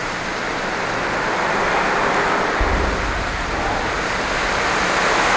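Red River floodwater rushing and swirling past a concrete bridge pier, a steady rushing noise that grows slightly louder. Wind buffets the microphone from about two and a half seconds in.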